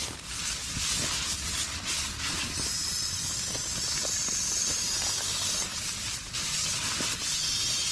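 Rustling of a tarp and gear being handled inside a tent, in swells a few seconds long, with scattered small clicks over a steady hiss of rain on the tent fabric.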